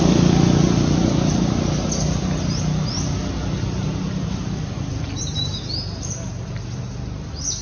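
A motor engine hums steadily and fades slowly away. Short high bird chirps come in from about one and a half seconds in.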